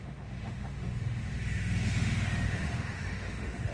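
A road vehicle passing by: a low rumble with tyre-and-engine noise that builds to its loudest a little past halfway through, then eases off.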